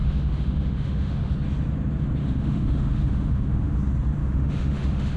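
Steady low drone of a drainage pump's engine pumping floodwater out of the trench.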